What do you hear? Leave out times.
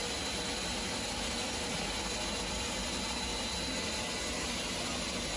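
ALMAC FC 1105 vertical machining centre running.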